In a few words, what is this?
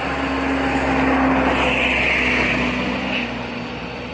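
vehicle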